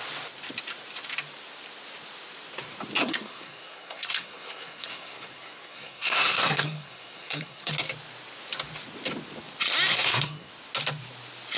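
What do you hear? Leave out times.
Ratchet wrench tightening engine mounting bolts: three short runs of fast ratcheting.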